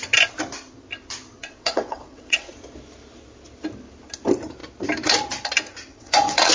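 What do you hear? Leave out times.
Scattered clinks, taps and knocks of hand tools and metal parts being worked on a Proton Persona's gearbox in the engine bay.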